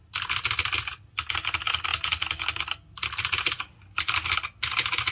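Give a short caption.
Fast typing on Redragon K585 mechanical gaming keypads, one with brown switches and one with blue switches.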